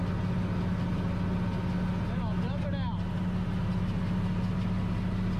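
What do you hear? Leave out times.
International 1086 tractor's six-cylinder diesel running steadily under load, powering a New Idea 486 round baler.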